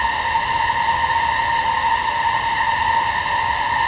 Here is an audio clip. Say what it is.
Soundscapes > Urban
wind through the antennas day ambience 1
Northern Cross Radio Telescope ambience recorded with zoom h6 at Medicina Radio Observatory
ambience, antenna, antennas